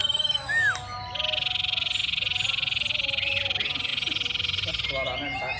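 Caged iora (cipow) singing: a few short whistled notes, then from about a second and a half in a long, loud, fast rattling trill that lasts almost four seconds.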